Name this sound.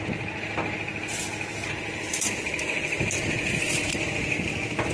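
motor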